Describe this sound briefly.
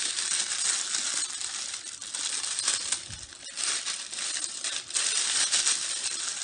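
Thin plastic crinkling and rustling as disposable gloves are handled and pulled on, with a steady run of small crackles.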